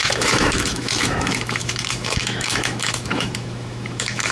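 Foil wrapper of an opened Pokémon Trading Card Game booster pack crinkling in the hands in quick, irregular crackles, busiest in the first second or so, easing off, then picking up again near the end.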